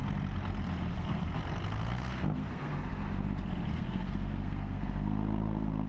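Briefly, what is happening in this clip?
Isuzu Forward FXZ 320 dump truck's diesel engine running under load while the raised bed tips out a load of dirt, its revs rising and falling.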